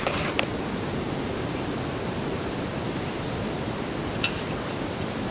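Crickets trilling in a steady high-pitched drone, with a second insect chirping in an even rhythm of about three chirps a second. A single faint click comes about four and a half seconds in.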